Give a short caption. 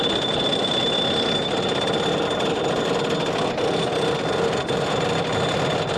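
Wooden roller coaster train being hauled up its chain lift hill: a steady mechanical rumble with a thin, high whine held throughout.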